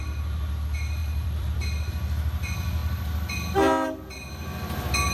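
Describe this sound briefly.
Diesel-electric passenger trains passing, with a steady low engine and wheel rumble.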